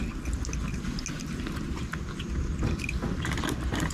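Close-up eating sounds over a grilled shellfish meal: scattered small clicks and scrapes as meat is picked from spider conch shells, with a quick run of sharper clicks about three and a half seconds in.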